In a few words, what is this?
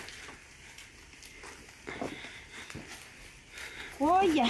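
wood pieces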